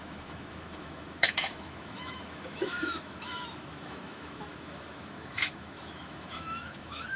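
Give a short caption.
Short bird calls over a steady background hiss.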